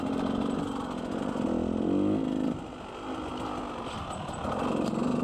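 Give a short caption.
KTM 150 XCW single-cylinder two-stroke dirt bike engine, heard from the rider's seat, revving up and dropping back over and over as the throttle is worked on and off along a rough trail.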